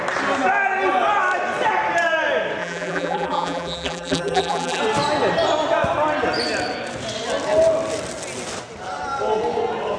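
Athletic shoes squeaking and thudding on a wooden sports-hall floor as players run and cut, with voices echoing in the large hall.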